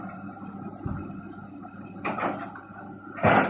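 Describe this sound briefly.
Hitachi crawler excavator running steadily as its bucket digs and tears into brush, roots and soil, with about eight short, sharp noises at irregular intervals.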